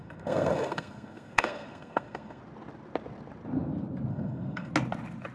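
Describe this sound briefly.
Skateboards on concrete and pavement: wheels rolling, with a series of sharp clacks and knocks from the boards hitting the ground during tricks. A steadier stretch of wheel roll runs through the last part.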